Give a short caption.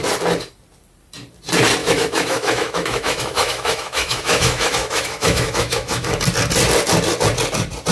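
Rapid rasping, scraping strokes of kitchen work on food or a board, coming in runs with a couple of short pauses.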